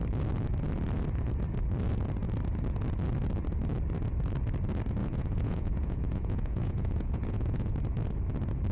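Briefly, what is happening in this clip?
GA8 Airvan single-engine light aircraft in steady flight: engine and propeller running at a constant pitch, mixed with wind rushing and crackling on the microphone at the open rear door. It stays loud and even throughout.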